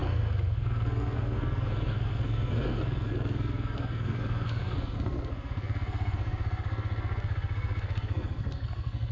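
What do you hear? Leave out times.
Royal Enfield Himalayan's single-cylinder engine running steadily as the motorcycle is ridden, with scattered clatter and knocks.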